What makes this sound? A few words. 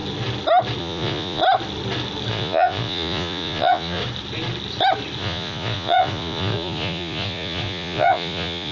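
dog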